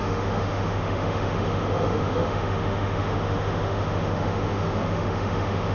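InterCity 125 (HST) diesel power car running steadily while the train stands at the platform, a constant low engine hum.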